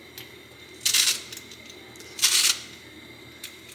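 A tall salt mill grinding salt into a pot of water, in two short bursts about a second and a half apart.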